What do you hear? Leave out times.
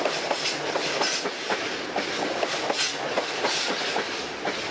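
Empty bogie tank wagons rolling past at speed. Their wheels clatter over the rail joints and junction pointwork in a rapid, uneven clickety-clack that never lets up.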